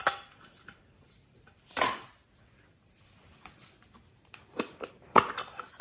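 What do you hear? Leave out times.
Small plastic slime containers clicking and knocking as they are handled and their hinged lids opened, with short rustles as their contents are tipped into a glass tray. The sounds come as scattered single clicks and knocks.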